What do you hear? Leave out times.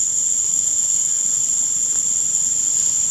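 Steady, high-pitched drone of insects, holding one even pitch throughout.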